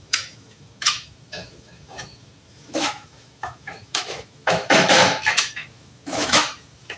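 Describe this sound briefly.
Tile adhesive being spread and scraped onto the back of a stacked-stone marble panel: a run of short scrapes and clicks.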